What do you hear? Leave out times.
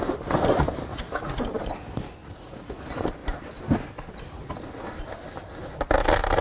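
Hook-and-loop (Velcro) straps of a fabric cupboard being wrapped around a camping table's aluminium frame and pressed shut: short rasping rips with fabric rustling.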